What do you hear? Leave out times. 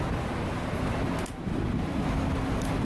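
City street traffic noise: a steady low rumble of passing cars and buses, with a few sharp clicks scattered through it.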